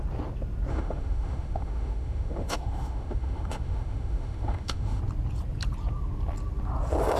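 A crisp, juicy green wax apple being bitten and chewed close to the microphone: scattered soft crunches while chewing, then a louder crunching bite near the end.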